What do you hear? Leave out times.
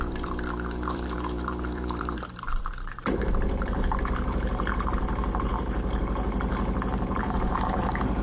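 De'Longhi La Specialista espresso machine's pump humming steadily as it pulls a shot, with coffee trickling into the cup.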